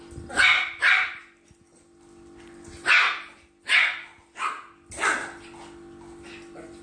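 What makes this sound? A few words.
dog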